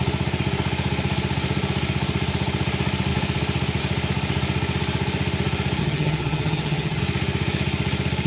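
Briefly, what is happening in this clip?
An engine running steadily at constant speed.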